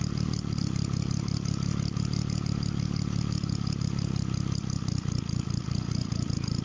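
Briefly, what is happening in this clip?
Homemade 60 cc three-cylinder model ship's-diesel-style engine running steadily with a fast, even beat of firing strokes.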